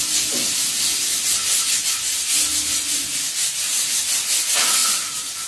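Steady hiss from a gas stove with a pressure cooker on the lit burner, swelling briefly about four and a half seconds in.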